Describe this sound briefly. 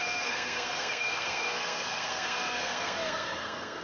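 Electric leaf blower running steadily with a whine.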